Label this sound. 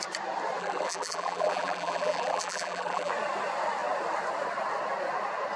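traffic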